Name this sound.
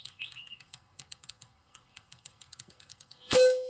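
air rifle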